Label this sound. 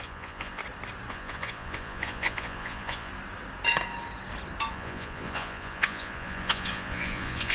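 spray can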